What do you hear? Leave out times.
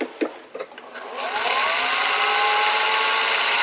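Singer 401 sewing machine, top cover off and freshly oiled, running at speed.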